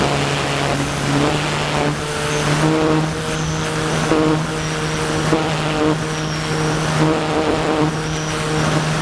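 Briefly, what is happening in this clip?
The Parkzone Radian's brushless electric motor (Firepower 10, 3635) and propeller running under power: a steady drone with a faint high whine that comes and goes.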